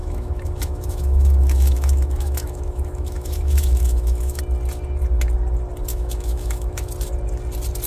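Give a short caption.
Prairie dog chewing fresh grass stalks.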